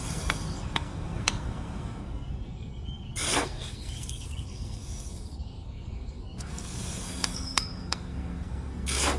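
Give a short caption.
Small tin buckets and a metal scoop clinking and scraping as they are handled and filled with sand and cement mix, in scattered light knocks.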